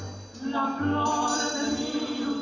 foyer, hotel piramida - tango, metal coat hangers